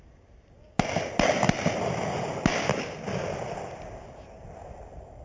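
Side-by-side shotgun fired: sharp loud bangs, the first about half a second in and more over the next two seconds. They stand over a rush of noise that fades away over about three seconds.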